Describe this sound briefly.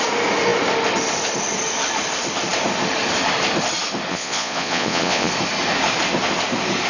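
A Taiwan Railways E1000 push-pull Tze-Chiang express passes slowly: its wheels click over the rail joints and squeal on the curved track.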